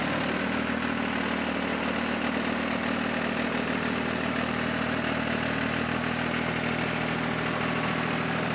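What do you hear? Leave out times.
John Deere 350B crawler dozer's engine running steadily as the machine is driven.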